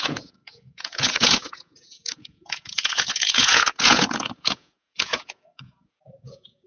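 A foil trading-card pack torn open and crinkled by hand in several short crackly bursts, with the cards slid out and set down on a stack near the end.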